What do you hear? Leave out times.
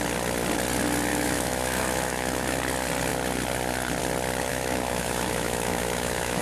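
Engine and propeller of a Zodiac 601XL ultralight running at high power through the takeoff run and climb-out. The engine is a ULPower UL260i four-cylinder.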